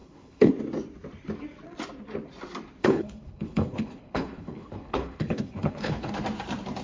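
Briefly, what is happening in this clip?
Toddlers handling hard plastic toys in a small room.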